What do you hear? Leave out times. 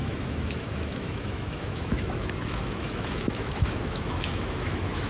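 Rain falling steadily on wet paving and tiles, a continuous hiss dotted with sharp drips and taps.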